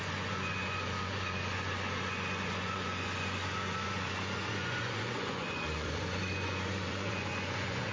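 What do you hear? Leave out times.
LiuGong bulldozer's diesel engine running under load, its note dropping and recovering a few times as it pushes soil, with a dump truck's reversing alarm beeping steadily over it.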